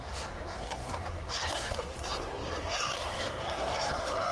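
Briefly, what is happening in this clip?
Small electric motor and gearbox of a WPL C24 RC crawler whining, the pitch rising and falling with the throttle.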